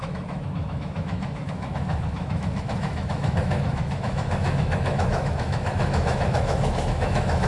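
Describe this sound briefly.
A JR 115 series electric multiple unit running across a steel girder railway bridge, with a dense rumble and rattle of wheels and bridge.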